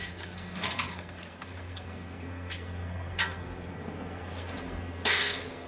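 Steady low machine hum with a few light clicks, and a brief loud rustle about five seconds in.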